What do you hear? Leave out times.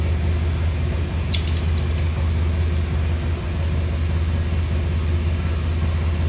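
A steady low hum at an even level.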